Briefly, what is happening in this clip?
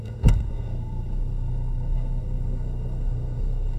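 A boat's outboard motor running slowly with a steady low rumble that steps louder and quieter several times. Five sharp clunks come with those changes.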